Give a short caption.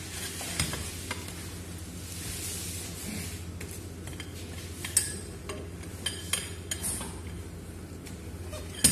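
Steel wrench clinking and clicking against the flange bolts of a strainer cover as they are tightened, with scattered sharp metallic clicks.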